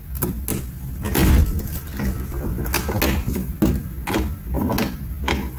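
Repeated clicks, rattles and knocks of a glass balcony door's handle and lock being worked, with one louder knock about one and a half seconds in: someone struggling to open a door that is still locked.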